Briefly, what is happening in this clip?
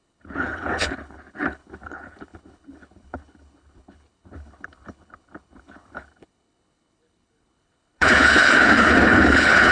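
Snow crackling and scraping against a snowboard and its nose-mounted action camera, heard as a run of irregular clicks and crunches, broken by sudden cuts to silence.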